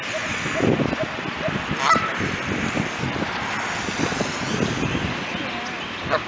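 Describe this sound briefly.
Canada goose honking.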